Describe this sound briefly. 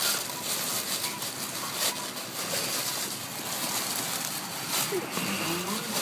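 Wrapping paper on a present rustling, crinkling and tearing as it is worked open, with many small crackles throughout.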